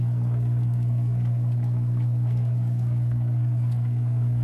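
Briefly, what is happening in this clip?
Steady low electric hum from an induction cooktop heating a steel pot of pork bones and broth. Faint scrapes of a plastic spoon stirring in the pot come now and then.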